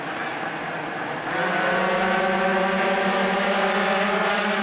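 A pack of two-stroke minimoto (pocket bike) engines revving as the race starts, getting louder about one and a half seconds in as the bikes pull away together at a steady high pitch.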